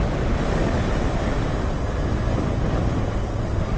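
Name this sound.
motorcycle engine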